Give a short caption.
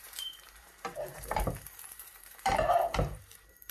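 Wooden spatula scraping and knocking against a frying pan in several irregular strokes as a tortilla is worked loose and flipped, over a light sizzle of egg frying in oil.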